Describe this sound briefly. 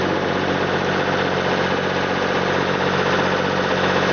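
A motorboat's engine running steadily at an even pitch.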